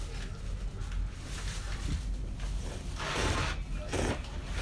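Cold soba noodles with grated yam and seaweed being slurped: a long noisy slurp about three seconds in, then two shorter ones.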